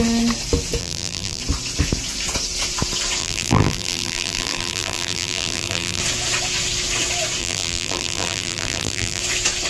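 A steady hiss with scattered light clicks and taps, and one louder knock about four seconds in, from kitchen handling around a steel pot of water that holds chopped onion, garlic and chili.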